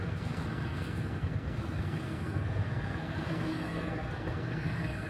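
Double-stack container well cars rolling past, a steady loud rumble of steel wheels on rail, with a few faint ringing tones above it.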